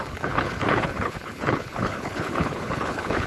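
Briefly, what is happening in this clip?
Gusty wind buffeting the microphone in uneven gusts.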